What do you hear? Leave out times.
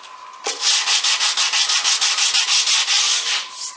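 Razor blade used as a small cabinet scraper, scraping stubborn leftover finish off a stripped mahogany drawer edge.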